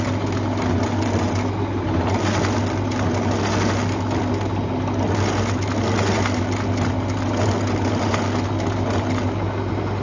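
Singer 95K40 industrial sewing machine, driven by its clutch motor through a leather belt, stitching through veg-tan leather. The rapid clatter of the needle and mechanism runs over the steady hum of the motor, with short lulls in the stitching about one and a half, four and a half and nine and a half seconds in.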